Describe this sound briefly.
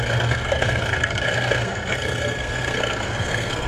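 A small engine on a motorized bicycle running steadily under way.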